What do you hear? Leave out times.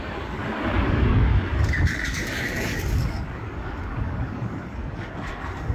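Jet engines of a United Airlines Boeing 787 climbing out after takeoff: a loud, steady rumbling roar that gradually fades as the airliner moves away.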